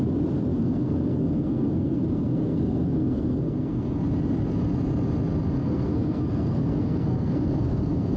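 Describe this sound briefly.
Boeing 737-800's CFM56-7B jet engines and airflow heard inside the passenger cabin as a steady, loud rumble.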